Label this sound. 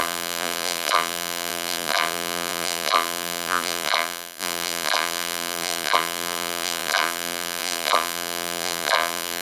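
alarm clock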